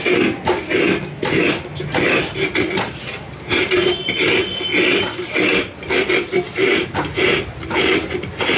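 Repeated hand scraping strokes, about two a second: grating coconut and rubbing ripe palmyra fruit against a woven bamboo basket to work out the pulp.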